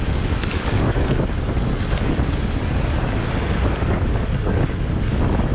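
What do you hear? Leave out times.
Wind buffeting the microphone: a loud, steady rush with a fluttering low rumble.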